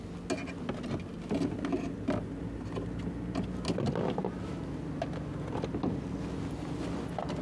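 Hands rummaging through wiring and plastic panels under a pickup truck's dashboard: scattered clicks, rattles and knocks, bunched about four seconds in and again near the end, over a steady low hum.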